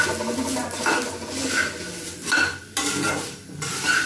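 Wooden spatula stirring puffed rice in a frying pan, scraping the pan and rustling the grains as they roast until crisp, in repeated strokes. One sharp knock of the spatula against the pan a little past the middle is the loudest sound.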